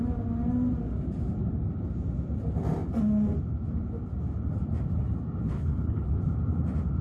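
Stadler Variobahn low-floor tram running, heard from inside the passenger cabin: a steady rumble of wheels on rails with a steady whine over it. Short pitched sounds rise out of it just after the start and again about two and a half seconds in.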